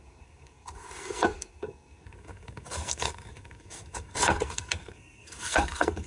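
A cleaver cutting a green bell pepper on a wooden chopping board: a short crunch of the blade going through the pepper, then a sharp knock as it hits the board, three times about a second or more apart, with a few lighter taps between.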